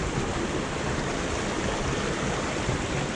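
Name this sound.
stream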